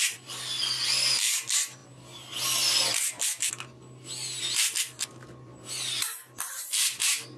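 Power drill-driver driving screws into plywood in several short runs, its motor whine sliding down in pitch within a run as the screw tightens.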